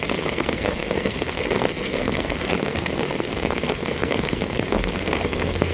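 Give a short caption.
Steady rain falling on a surface: an even hiss dotted with many separate drop ticks.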